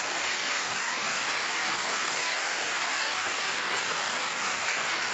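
Large audience applauding, steady and loud.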